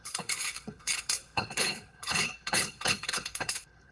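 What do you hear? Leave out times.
A metal spoon scraping grated galangal off a metal grater and clinking against it and a ceramic bowl.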